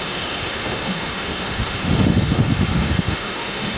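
Steady hiss of steam from a steam locomotive hauling a train slowly along a platform, with an uneven low rumble joining about halfway through.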